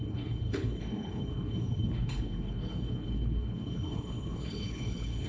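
Stadler GTW diesel-electric commuter railcar heard from inside while it runs: a steady low rumble from the wheels and running gear, two sharp clicks, and high-pitched wheel squeal setting in about four and a half seconds in.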